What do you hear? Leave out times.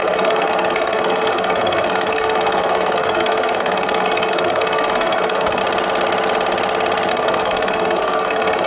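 8mm film projector running during the film's transfer: a steady, unchanging mechanical hum.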